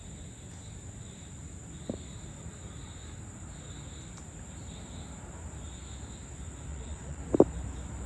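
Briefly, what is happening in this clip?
Dusk chorus of insects.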